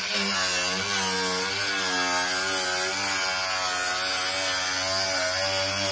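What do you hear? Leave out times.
Cordless power saw running.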